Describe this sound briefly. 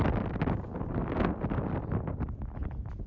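Wind buffeting a phone's microphone: a loud, gusty rumbling noise with rough crackles.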